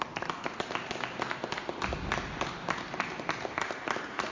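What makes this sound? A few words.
applause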